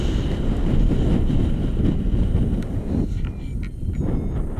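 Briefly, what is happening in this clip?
Airflow buffeting the camera microphone on a tandem paraglider in flight.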